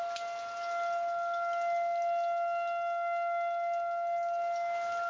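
Outdoor tornado warning siren sounding one steady tone that neither rises nor falls: the all-clear signal after a tornado warning.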